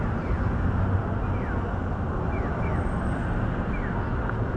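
City street ambience: a steady wash of traffic and crowd noise, with faint short falling chirps now and then.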